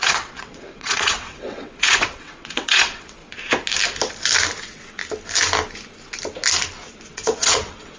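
Chef's knife chopping crunchy dried hot peppers on a wooden cutting board: a string of short, crackling crunches, roughly one to two a second and unevenly spaced.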